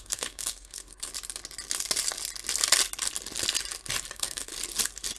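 Clear plastic wrapper around a stack of trading cards crinkling and tearing as it is peeled open by hand: a dense crackle, loudest about two to three seconds in.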